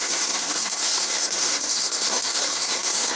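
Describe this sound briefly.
Pulsed stick welding arc on cast iron, crackling and sputtering steadily.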